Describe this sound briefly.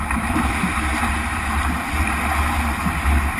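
Sailboat under sail close-hauled: water rushing along the hull and steady wind buffeting the microphone.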